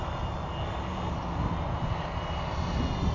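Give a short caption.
Align T-Rex 550E electric RC helicopter in flight: the whine of its Kontronik brushless motor and the whoosh of its main rotor.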